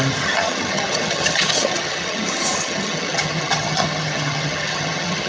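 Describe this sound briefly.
Scattered light clicks and taps of a plastic sewing-machine foot pedal and its cords being handled and set down on a hard floor.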